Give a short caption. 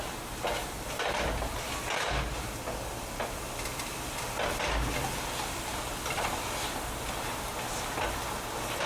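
A flour roux sizzling in a pan.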